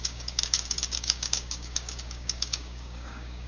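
Computer keyboard typing: a quick run of keystrokes that stops about two and a half seconds in.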